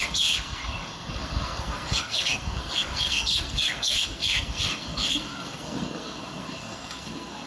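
House sparrow chirping: a few chirps at the start, then a quick run of repeated chirps from about two seconds in to about five and a half seconds in, after which they stop.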